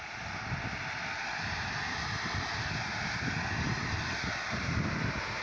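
Gas and drilling mud blowing out of an oil well under pressure, an uncontrolled surge during workover, heard as a loud, steady rushing hiss that swells over the first second and then holds.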